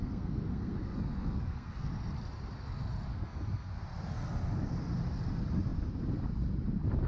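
Wind buffeting the microphone of a moving bicycle, mixed with cars and motorcycles passing on the avenue on both sides. Passing traffic swells about halfway through, and there is a brief click near the end.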